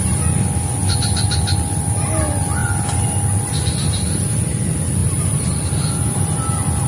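Birds calling: scattered short chirps and two quick runs of rapid repeated notes, over a steady low rumble.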